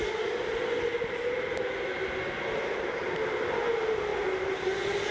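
Electric go-karts running round an indoor track: a steady motor whine that wavers slightly in pitch as the karts pass.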